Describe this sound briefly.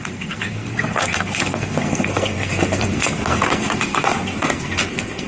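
Hands coating fish pieces in flour in a plastic tub: rustling.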